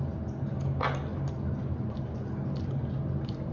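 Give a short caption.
A person eating by hand and chewing, close to the microphone: many small mouth and food clicks over a steady low hum.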